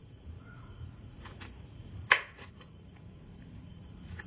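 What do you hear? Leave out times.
Kitchen knife slicing a raw potato into rounds on a wooden cutting board.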